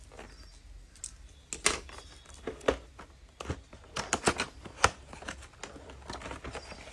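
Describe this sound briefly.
Plastic shrink-wrap crinkling and tearing as it is peeled off a cardboard retail box, with the box handled and opened by hand.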